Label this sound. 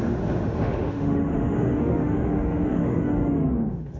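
SUV engine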